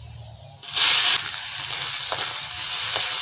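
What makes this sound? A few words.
frying food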